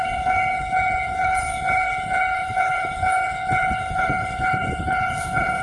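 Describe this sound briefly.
Level-crossing warning bell ringing in steady, even pulses.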